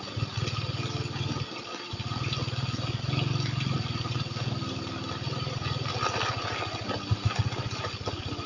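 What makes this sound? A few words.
engine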